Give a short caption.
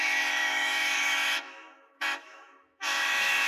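Southern Railway F-unit diesel locomotive's multi-chime air horn sounding two long blasts with a short toot between them.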